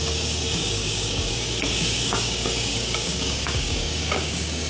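Onion, leek, garlic and green pepper sizzling in a frying pan with a steady hiss. Parboiled potato cubes are spooned in from a bowl, with a few light taps of the wooden spoon against the bowl and pan.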